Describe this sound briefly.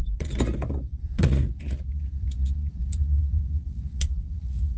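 Hand tools clinking and a socket ratchet clicking while the accelerator pedal assembly is unbolted.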